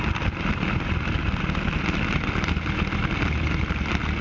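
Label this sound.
kart engine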